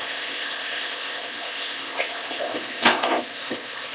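Steady low hiss of fish cooking in oil in an iron kadhai on a gas stove, with a brief louder sound about three seconds in.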